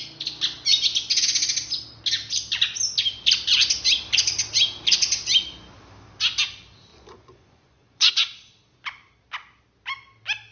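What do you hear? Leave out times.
Long-tailed shrike (cendet) singing loudly in rapid runs of harsh, scratchy chattering notes and sharp chirps.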